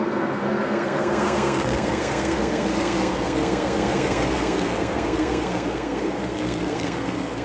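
A pack of NASCAR Cup Series V8 race cars at racing speed passing by, many engines blending into one loud, dense sound. It swells to its loudest about one and a half seconds in and fades as the pack moves off near the end.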